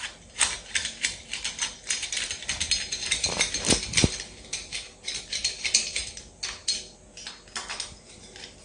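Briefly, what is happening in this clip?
Small driver turning the head screws into the cooling head of a Novarossi Bonito nitro engine: a faint, quick run of light metallic clicks and ticks.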